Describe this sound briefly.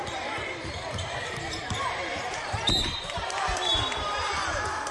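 Basketball game in a large gym: a ball dribbling on the hardwood court and voices calling out, echoing in the hall.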